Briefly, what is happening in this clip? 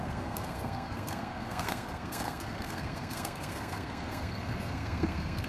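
Low rumble with many scattered clicks.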